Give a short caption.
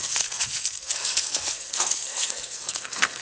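A Great Pyrenees shaking and tearing at a paper feed sack, the bag crinkling and ripping amid dry leaves crunching underfoot: a steady run of rustles and sharp crackles.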